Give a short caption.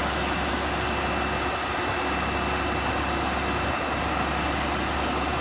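Train running past on the track.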